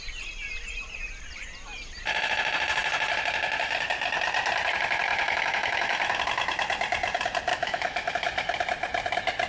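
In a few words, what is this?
leopard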